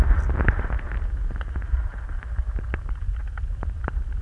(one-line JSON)
{"title": "Merritt Trail, St. Catharines, ON, Canada - The Twelve | Abandoned GM Lands", "date": "2020-07-24 13:15:00", "description": "The lower Twelve Mile Creek in the City of St. Catharines ON has been entirely reconstructed for industrial use since the mid nineteenth century, first for the Welland Canal then for DeCew Generating Station. An abandoned General Motors plant sits on the east side of the lower Twelve. I set my H2n recorder opposite that site on the Merritt Trail on the west side of the creek then threw a hydrophone some meters out into the water. Above water, we hear many birds, Canada Geese honking and shaking, my dog panting and city traffic. Below water, the sounds are a mystery as there is no way to see the life that carries on in this murky water. One week before this recording, an environmental report was submitted to the City regarding storm sewer outfalls from the abandoned plant, including that the former GM sewer and municipal sewer outfalls exceed the PCB threshold. The Twelve empties into Lake Ontario, one of the Great Lakes which hold 23% of the world's surface fresh water.", "latitude": "43.17", "longitude": "-79.27", "altitude": "88", "timezone": "America/Toronto"}